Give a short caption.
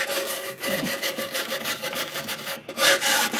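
Wire brush scrubbing caked-on grass, dirt and rust off the underside of a Craftsman push mower's steel deck, in quick rasping strokes.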